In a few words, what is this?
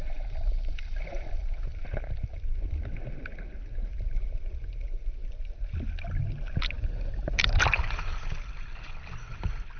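water splashing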